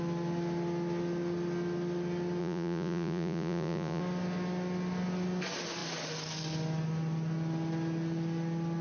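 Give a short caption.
1974 Wayne wood chipper's engine running steadily at speed.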